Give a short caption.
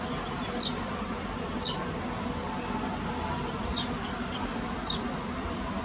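A small bird chirping.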